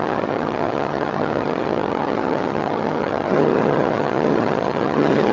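Steady, echoing background din of a large indoor gymnastics arena, with two sudden louder swells about three and a half seconds in and just before the end.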